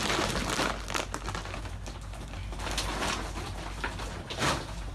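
Rustling and crinkling of plastic and packing materials being handled, with a few sharp knocks; the loudest knock comes about four and a half seconds in.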